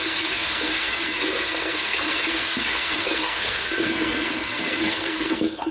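Bathroom tap running steadily into the sink, with irregular splashing as the face is rinsed with cold water after a shave.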